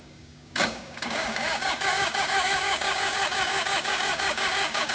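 Daihatsu Charade's three-cylinder turbodiesel engine, out of the car, being started: after a loud knock, about four seconds of loud engine sound with a rapid, even beat that cuts off abruptly.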